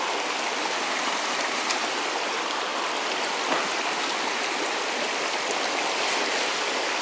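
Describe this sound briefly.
Water running steadily in a stream.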